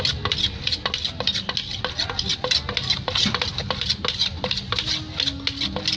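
Wooden pestle pounding som tam (papaya salad) in a clay mortar, with a spoon turning the mix: quick, even knocks, roughly three to four a second.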